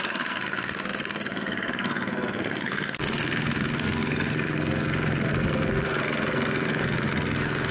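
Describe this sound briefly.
Single-cylinder diesel engine of a two-wheel walking tractor running steadily while pulling a loaded trailer across a harvested rice field.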